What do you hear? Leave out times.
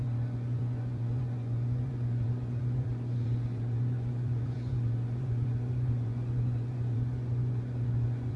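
A steady low hum, like a kitchen appliance or fan running, with short knife taps on a wooden cutting board as raw flounder fillet is diced.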